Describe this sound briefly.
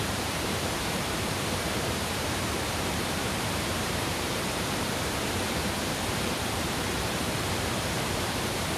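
Mountain waterfall: a steady, unbroken rush of falling water, even from deep to high pitches.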